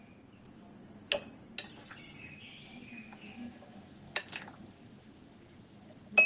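Metal spoon clinking and scraping against a bowl and a glass jar as green chilli pickle is spooned into the jar. There are a handful of sharp clinks a second or more apart, with a quick run of three near the end and soft wet scraping between them.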